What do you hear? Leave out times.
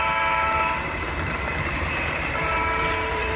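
Diesel locomotive horn from an HO scale model train, a chord of several notes, sounding in two long blasts.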